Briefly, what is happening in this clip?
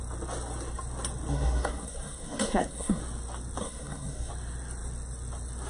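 Light clicks and taps of craft materials being handled.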